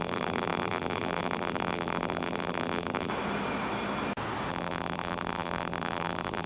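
Steady hum of downtown city traffic, with a short, loud, high-pitched chirp about four seconds in and two fainter chirps, one near the start and one near the end.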